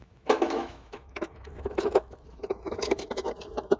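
Hand driver with a socket tip turning out the single screw that holds a Whirlpool Cabrio dryer's sheet-metal heating-element canister. After a handling clatter about half a second in, it gives a run of small, irregular metallic clicks and scrapes.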